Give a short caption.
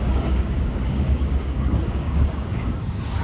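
Wind noise on the microphone over the low rumble of a distant approaching LIRR diesel train.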